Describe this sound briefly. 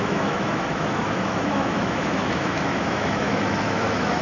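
A heavy machine's diesel engine running steadily.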